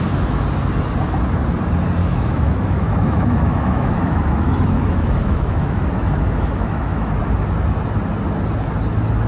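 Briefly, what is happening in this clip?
City road traffic: a steady low rumble with several vehicles passing one after another, each swelling and fading.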